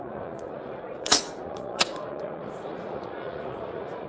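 Two sharp mechanical clacks from an airsoft rifle being handled, about two thirds of a second apart, the second shorter and crisper. Behind them is a steady background of crowd chatter.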